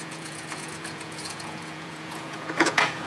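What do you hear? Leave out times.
Irregular metallic clicks and clinks of a steel bracket and Allen bolts being handled and fitted by hand against the back of a wheel balancer's cabinet, over a steady background hum.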